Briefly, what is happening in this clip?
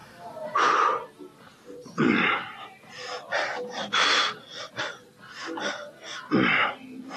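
A man breathing hard through a set of leg extensions: a string of short, forceful exhalations and gasps, a few of them louder, as he strains through the reps.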